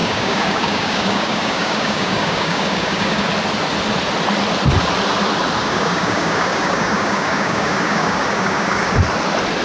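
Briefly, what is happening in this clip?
Shallow forest stream babbling steadily over stones and pebbles.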